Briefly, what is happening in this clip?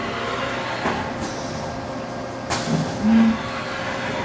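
Haas SL-20 CNC lathe running a program: a steady machine hum.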